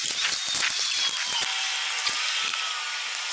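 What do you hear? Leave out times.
Hand tools working on bare metal on the engine block and oil pan: a steady scraping hiss broken by many sharp clicks and taps.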